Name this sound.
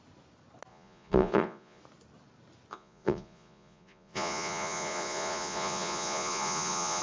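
stand mixer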